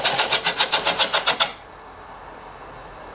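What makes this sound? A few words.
drill press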